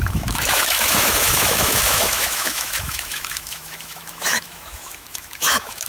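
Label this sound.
dog splashing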